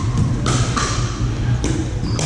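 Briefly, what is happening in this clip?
Pickleball paddles striking a hard plastic ball and the ball bouncing on a hardwood gym floor: an irregular series of sharp pops and taps, some from neighbouring courts, over a steady low hum.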